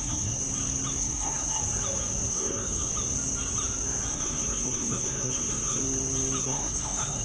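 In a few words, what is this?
insects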